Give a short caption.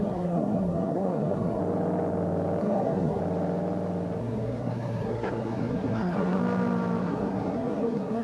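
Aircraft engine droning steadily, several held tones with a slight waver, as heard aboard the aircraft.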